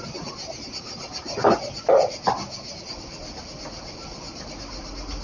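Three quick clunks about one and a half seconds in, the middle one the loudest, as the e-bike is handled into the repair stand's clamp. A steady high insect buzz runs underneath.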